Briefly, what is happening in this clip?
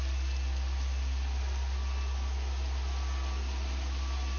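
Tandem drum road roller's diesel engine running steadily as it rolls over fresh asphalt, with a deep, constant low hum and heavy rain hissing over it.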